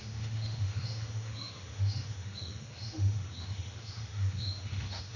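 A small animal's short, rising high chirps repeat steadily, about two or three a second, over a low rumble.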